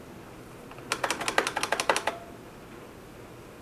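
Computer keyboard typed in a quick run of about a dozen keystrokes, starting about a second in and stopping a little over a second later.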